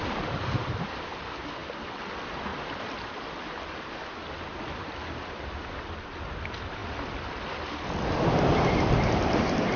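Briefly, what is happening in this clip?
Sea swell washing onto a pebble shore, a steady rush of surf mixed with wind on the microphone.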